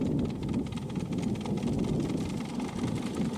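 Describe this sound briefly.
1-inch scale ride-on miniature trains running on their track, a small live steam locomotive among them.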